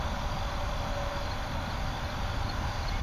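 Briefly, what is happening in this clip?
Steady outdoor background noise with a low rumble, and faint, short, high chirps of insects now and then.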